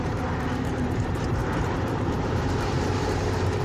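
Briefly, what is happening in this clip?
Steady low rumble of a car running, heard inside the cabin.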